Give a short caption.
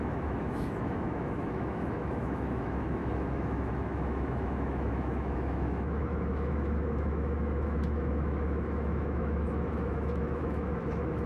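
Steady cabin noise of an Airbus A320-214 at cruise, heard from inside the cabin: a continuous rush of airflow over a low engine drone from its CFM56 turbofans.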